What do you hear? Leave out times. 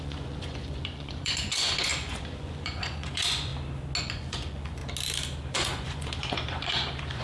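Ratchet wrench clicking in short, irregular runs as a 5/8 spark plug socket on an extension backs a spark plug out of the outboard's cylinder head, with a steady low hum underneath.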